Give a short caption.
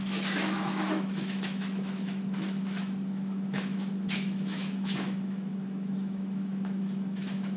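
Assembled PVC pipe frame being handled and tilted: scattered light knocks and clatters of plastic pipe and fittings.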